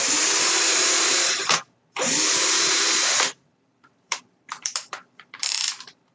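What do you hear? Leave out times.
Bosch GSR 12-2 cordless drill/driver motor run in repeated trigger pulls.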